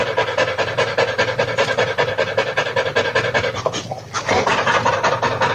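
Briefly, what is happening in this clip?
Rottweiler panting rapidly and rhythmically, close up. A few sharp knocks break in along the way.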